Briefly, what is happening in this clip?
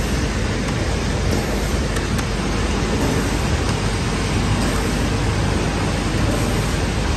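Automatic bottle filling and labeling line running: a steady, even machine noise with a few faint ticks.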